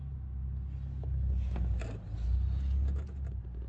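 Low rumbling handling noise from a hand-held phone being moved under a car, swelling and fading, with a few faint clicks and scrapes.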